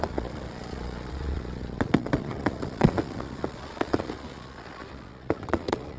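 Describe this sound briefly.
Aerial fireworks bursting overhead.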